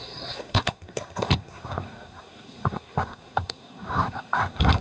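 Handling noise from a phone camera being moved and repositioned close to the microphone: a string of knocks and taps, the two loudest a little under a second in, and short rustling scrapes near the end.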